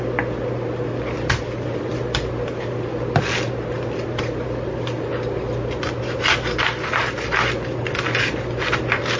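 Chef's knife cutting into a head of green cabbage on a plastic cutting board: scattered crisp crunches and scrapes, coming thick about six and a half seconds in and again near the end, over a steady low hum.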